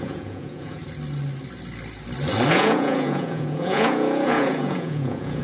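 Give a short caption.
Car engine being free-revved through a custom-built exhaust: several quick blips where the pitch climbs and falls back, settling to a steady idle between them.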